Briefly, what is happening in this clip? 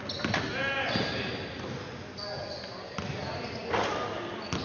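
A basketball bouncing repeatedly on a hardwood gym floor, each bounce a short sharp smack that echoes in the large hall, with indistinct voices in the background.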